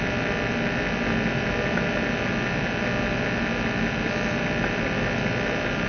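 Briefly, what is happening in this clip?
Steady electrical hum and hiss with many fixed tones, from a microphone that is not working properly.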